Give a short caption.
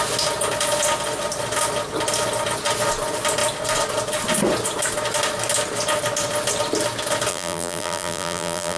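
Kitchen faucet running a thin, steady stream of water into a stainless steel sink, with a few sharp knocks now and then.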